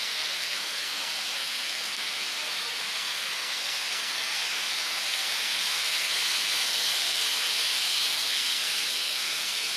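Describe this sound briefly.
HO scale model trains, Rivarossi U-boat diesels hauling ore cars and freight cars, running on sectional track close by: a steady hiss of rolling wheels and motors.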